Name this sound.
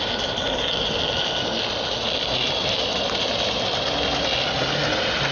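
model steam locomotive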